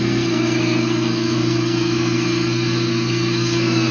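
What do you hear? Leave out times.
Extractor vacuum cleaner running with its upholstery hand tool on fabric, a steady motor hum.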